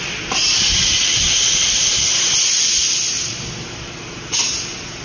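Automatic side-shooting sand core shooter machine venting compressed air. A hiss starts about half a second in and lasts about three seconds, louder for its last second, followed by a short sharp puff of air near the end.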